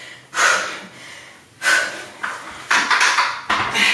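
A woman's heavy breathing during dumbbell chest presses: a sharp exhale with each rep, about a second apart, then quicker breaths and a knock as the dumbbells are set down near the end.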